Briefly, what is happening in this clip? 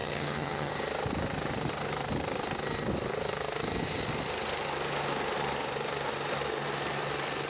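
Turbine air-ambulance helicopter (DRF BK 117 type) lifting off and hovering low.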